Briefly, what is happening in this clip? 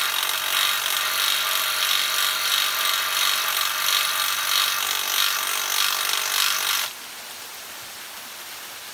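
A power tool or small engine runs steadily at one pitch.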